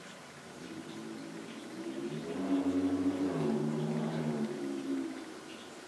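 A woman humming a short tune, a few held notes that step in pitch, swelling in the middle and fading out near the end.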